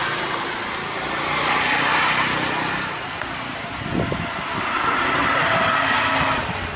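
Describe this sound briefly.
Motor vehicles passing by: three swells of engine and tyre noise that rise and fade.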